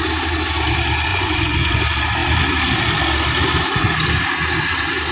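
Sonalika DI-50 RX tractor's diesel engine running steadily as it pulls an implement through a wet field, a constant low hum.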